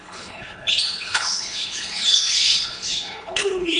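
Pet lovebirds squawking and chirping in harsh, high-pitched bursts, starting about a second in and going on in a run of calls.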